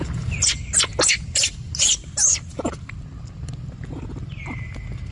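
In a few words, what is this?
monkey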